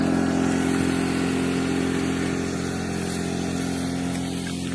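A small engine running steadily at an even idle, its low hum holding one pitch throughout.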